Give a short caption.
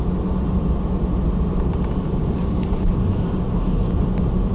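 Steady low background rumble with a hum, picked up by an open microphone.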